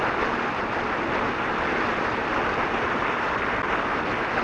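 Steady rushing of water and wind past an inflatable towable tube being pulled across a lake at speed, an even hiss with no breaks.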